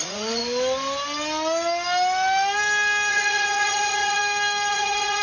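Turnigy 2826-6 2200 kV brushless outrunner motor driving a TGS 6x5 propeller on a thrust stand: it spins up with a rising whine over about three seconds, then holds a steady high-pitched drone.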